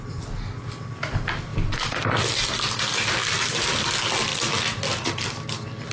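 Plastic toy wrapping being crinkled and pulled apart by hand: a dense run of small crackles that starts about one and a half seconds in and goes on almost to the end.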